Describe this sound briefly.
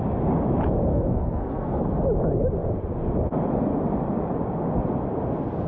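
Whitewater rapids: a loud, steady rush of river water.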